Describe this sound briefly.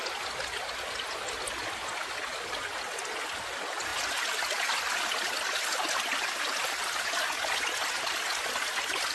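Shallow stream running over rocks: a steady rush and trickle of water.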